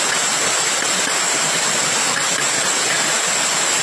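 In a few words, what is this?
stream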